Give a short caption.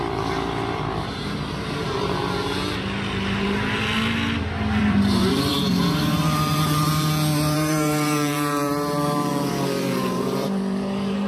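Engines of several racing three-wheeler ATCs revving hard, their pitch repeatedly climbing and dropping as they race around a dirt track, with more than one engine heard at once.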